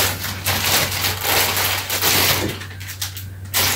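Clear plastic packaging bag rustling and crinkling as it is handled, in a few soft swells that die down about three seconds in, over a steady low hum.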